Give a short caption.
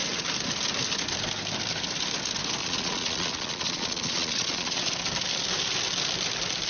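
Hail and heavy rain drumming on a car's roof and windscreen, heard from inside the car.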